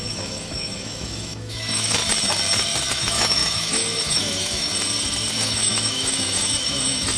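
Electric bell inside a vacuum bell jar ringing continuously, its rapid clapper strikes audible again now that air has been let back into the jar. It gets louder about one and a half seconds in.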